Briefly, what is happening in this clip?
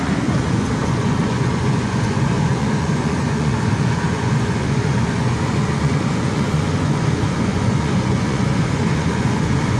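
Steady road and engine noise heard from inside a moving car.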